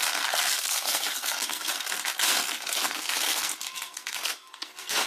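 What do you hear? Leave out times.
Plastic wrapper of a Chipicao croissant crinkling loudly as it is pulled open by hand.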